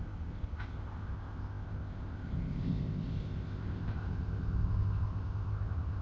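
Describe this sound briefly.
Low vehicle engine and road rumble heard from inside a car inching forward in slow traffic.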